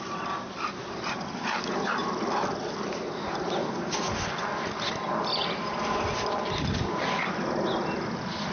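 A dog whimpering and whining in short high sounds, with a thinner held whine through the second half.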